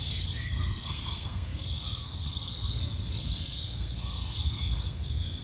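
A high chorus of insects trilling in stretches of about a second, over a low background rumble.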